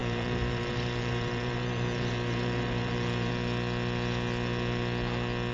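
Steady electrical mains hum, a constant low buzz made of several steady tones with no change in level.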